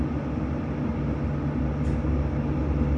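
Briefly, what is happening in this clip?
Sheffield Supertram tram running along its line, heard from inside the car.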